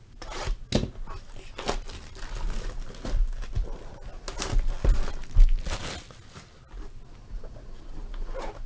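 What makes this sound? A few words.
plastic wrap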